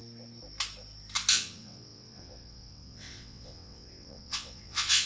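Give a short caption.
Sig Sauer P320 pistol being dry-fired.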